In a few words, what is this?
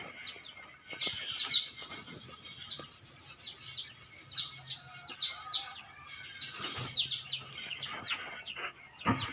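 chick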